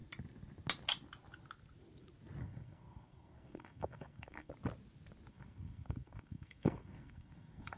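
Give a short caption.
A man chewing a bite of grilled steak, with scattered small mouth clicks and knocks.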